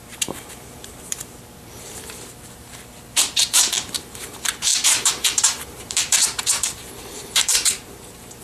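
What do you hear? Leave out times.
Foam insulation tubing scraping and squeaking as it is forced over the ends of a large metal carabiner, in quick bursts of rubbing strokes separated by pauses.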